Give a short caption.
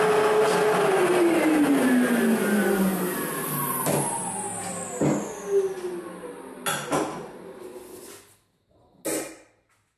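Corded circular saw running at a steady whine.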